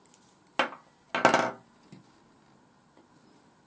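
Handling noise of a laser-cut card model on a glass tabletop: two brief knocks and scrapes about half a second apart, the second a little longer.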